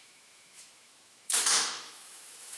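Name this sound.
bow shot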